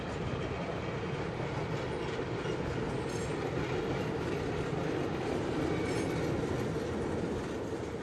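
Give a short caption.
Long works train of track-maintenance machines rolling slowly over a steel-girder river bridge.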